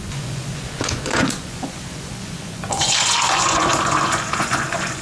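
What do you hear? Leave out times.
A sharp knock of the kettle being handled.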